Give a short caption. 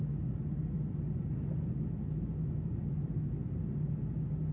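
Steady cabin noise of a Boeing 787-9 airliner in descent: an even rush of engine and airflow noise with a strong low hum.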